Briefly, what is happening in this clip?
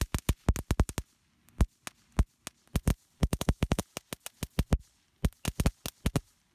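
Red Rhino Junebug ground firework burning and popping off a string of sharp firecracker-like cracks.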